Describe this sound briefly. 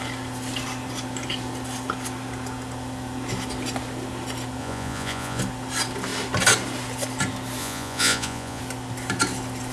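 Metal parts of a 1948 Marconi 238 tube radio's chassis being handled by hand.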